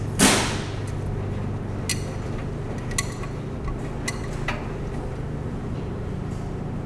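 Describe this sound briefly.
Steady low mechanical hum.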